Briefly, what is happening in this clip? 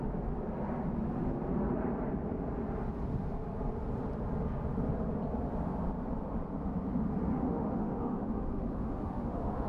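The two Rolls-Royce RB211-535E4 turbofan engines of a Boeing 757-200 climbing out after takeoff.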